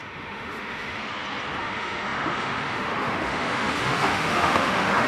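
A vehicle approaching, its steady rushing noise growing gradually louder and loudest near the end.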